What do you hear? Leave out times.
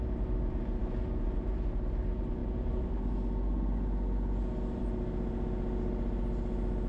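Kubota mini excavator's diesel engine running steadily under load as the boom and bucket dig, heard from the operator's seat.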